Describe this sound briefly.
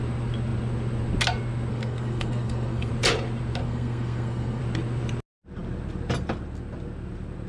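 Hand tools clicking and tapping on a Ford 8N tractor's carburetor as it is unbolted and taken apart, over a steady low hum.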